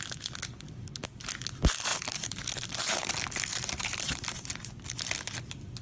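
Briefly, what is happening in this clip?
Foil trading-card pack wrapper crinkling as it is handled and torn open by hand.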